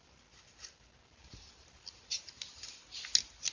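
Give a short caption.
Pokémon trading cards being handled: a few sharp flicks and snaps of card stock as cards are lifted off a pile and laid down.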